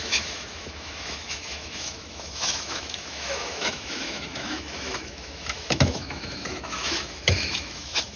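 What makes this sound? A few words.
handling noise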